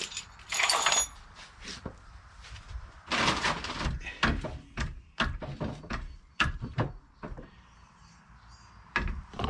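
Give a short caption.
Hydraulic trolley jack being readied and its handle fitted: irregular metal clinks, clanks and knocks.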